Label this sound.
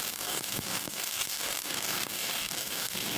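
welding arc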